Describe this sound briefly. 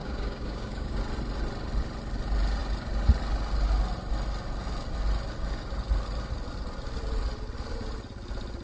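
Motorcycle engine running while the bike rides along, with a low wind rumble.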